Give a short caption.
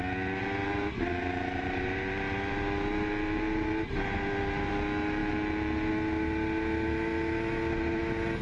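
Superbike engine at speed with heavy wind rush. It holds steady revs.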